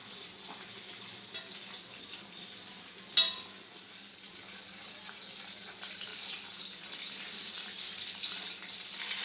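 Soya chunks deep-frying in hot oil in a steel pot, a steady sizzle. A single sharp metal clink of the steel slotted spoon against the pot comes about three seconds in.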